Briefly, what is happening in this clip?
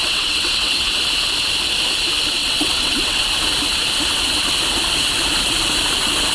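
Creek water running steadily under a constant high drone of a cicada chorus.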